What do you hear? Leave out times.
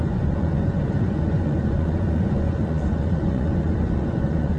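Jet airliner cabin noise from a window seat over the wing during the climb after takeoff: a steady, loud rumble of the engines and airflow with a few faint steady hum tones, unchanging throughout.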